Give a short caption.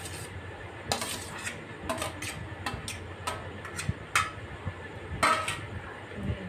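Steel bowl clinking and knocking against a stainless steel plate as boiled potato cubes are tipped out onto it: irregular sharp clinks, several with a short metallic ring.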